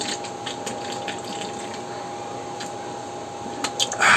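A man drinking beer from a can, with quiet swallows and small clicks, then a breathy exhale about four seconds in. A faint steady hum runs underneath.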